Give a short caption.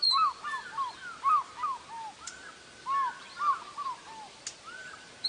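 Osprey calling.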